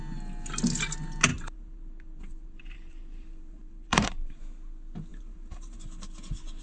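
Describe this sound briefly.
Dishes being rinsed at a small camper-van sink: running water over a steady low motor hum, with ceramic bowls and utensils clinking.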